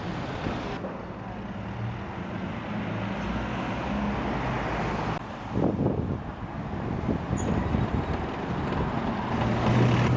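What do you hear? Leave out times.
Road traffic with a heavy diesel vehicle's engine running close by, over steady tyre and traffic noise.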